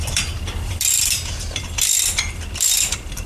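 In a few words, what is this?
ratchet wrench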